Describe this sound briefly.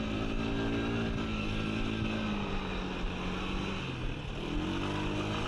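Yamaha Breeze 125 ATV's single-cylinder engine running under throttle while the quad is ridden. Its note holds steady.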